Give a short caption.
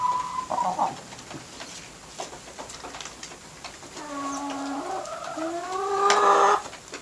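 Chickens calling in bursts of bending, squawking notes.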